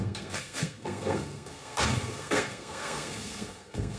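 Knocks and thumps of a large plastic-wrapped electric fireplace insert being lifted and set upright on a wooden floor, with rustling between them. There are two sharp knocks about one and a half seconds in, half a second apart, and a dull thump near the end.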